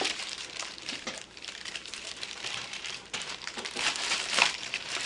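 Clear plastic bag of accessories crinkling and rustling as it is handled and turned over, busier and louder for a stretch about three seconds in.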